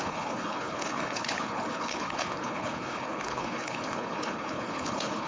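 Plastic layers of a 3x3 Rubik's cube clicking as they are turned by hand: about six sharp, irregular clicks, the loudest near the middle and near the end, over a steady background hiss.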